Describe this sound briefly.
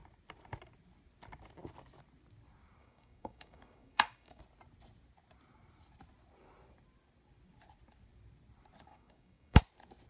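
Plastic DVD case being handled and closed: a string of sharp plastic clicks and snaps at irregular intervals, with light rubbing and shuffling between them.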